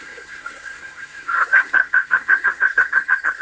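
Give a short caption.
A frog calling at night.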